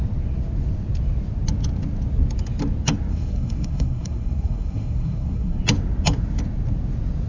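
A 3/8-inch drive wrench with a 5 mm hex socket tightening a front brake pad pin on a motorcycle caliper: light metal clinks as the tool is worked, then two sharp clicks about five and a half seconds in. A steady low rumble runs underneath.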